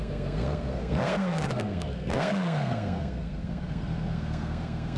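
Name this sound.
motorcycle engine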